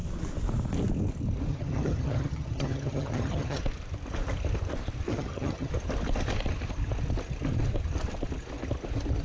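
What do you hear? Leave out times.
Mountain bike, a 2018 Giant Reign 2, riding fast over rough trail, with constant rattling and short knocks from the bike as it crosses rocks and roots. Heavy wind rumble on the chest-mounted GoPro's microphone runs under it.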